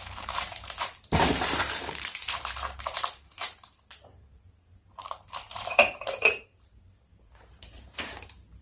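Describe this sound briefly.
Crinkling and rustling in long stretches, as of a crinkly material being handled.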